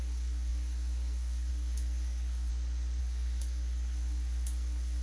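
Steady low electrical hum on the recording, with a few faint clicks.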